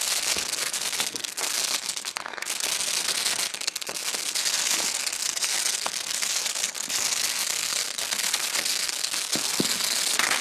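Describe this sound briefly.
Fireworks going off close by.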